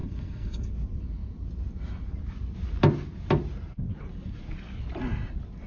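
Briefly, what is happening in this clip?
Knocks on a small fishing boat as gear is handled aboard: a steady low rumble with a few sharp knocks.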